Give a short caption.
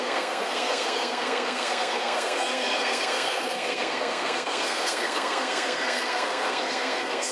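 Intermodal freight train of double-stacked container well cars and trailer flatcars passing close by at speed: a steady loud rumble and rattle of cars, with wheels clicking over rail joints and faint high wheel squeals.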